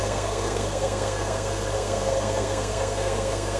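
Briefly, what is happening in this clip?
Steady low electrical hum of aquarium equipment such as the filter pump running, over a faint even hiss.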